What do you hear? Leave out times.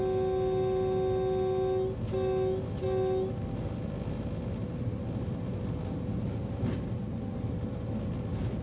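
Diesel locomotive horn heard from inside a running locomotive cab: two short toots.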